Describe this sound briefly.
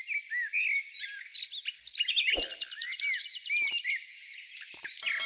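Many small birds chirping and trilling together, a dense chorus of overlapping short calls and quick up-and-down whistles.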